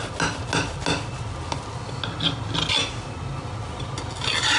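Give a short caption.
Kitchen knife cutting through a baked yogurt cake on a porcelain plate.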